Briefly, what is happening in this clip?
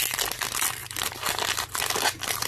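Foil wrapper of a Pokémon trading card booster pack crinkling and tearing as it is opened by hand, a dense run of crackles.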